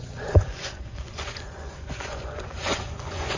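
Footsteps and rustling through dry grass on stony ground, with a single dull thump about three quarters of half a second in.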